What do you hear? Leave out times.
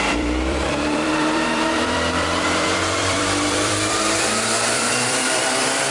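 Hyundai Genesis Coupe 2.0T's turbocharged four-cylinder running on a loaded chassis dyno.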